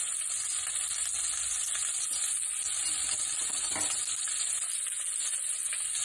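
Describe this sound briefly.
Steak, garlic and thyme sizzling in foaming butter in a stainless steel frying pan, with fine crackles throughout.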